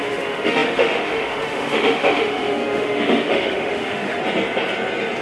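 Large-scale model train running along its track: a steady rumble of wheels and motor, with clicks recurring every second or so as the wheels pass over rail joints.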